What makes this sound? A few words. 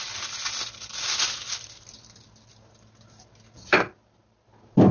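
vegetable peeler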